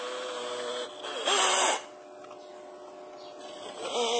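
Cordless drill running at slow speed with a steady whine, turning a 5 mm motor shaft into an M5 threading die to cut threads. The whine grows louder and rises in pitch about one and a half seconds in, drops away at about two seconds, and starts again near the end.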